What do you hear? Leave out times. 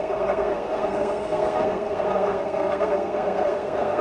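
VEVOR electric wire stripping machine running steadily, its motor and geared feed rollers making a constant whirring hum as a yellow-green earth wire is drawn through and its insulation slit.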